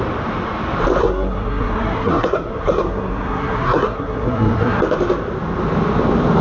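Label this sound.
traffic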